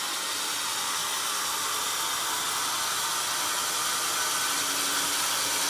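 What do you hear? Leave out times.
Sawmill band saw ripping a coconut log: a loud, steady hissing cut.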